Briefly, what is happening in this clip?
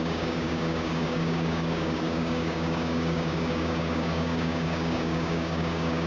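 Steady motor hum with an even hiss from a running room appliance, a low buzzing drone that does not change.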